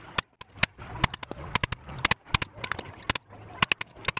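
Wood chisel being struck repeatedly to chop a slot into a wooden board: quick sharp knocks, several a second, coming in short runs.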